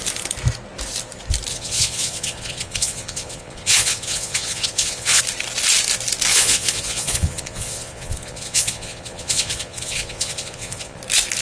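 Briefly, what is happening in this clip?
Foil trading-card pack wrappers being torn open and crinkled by hand: irregular sharp rips and crackles, some louder than others, scattered through the whole stretch.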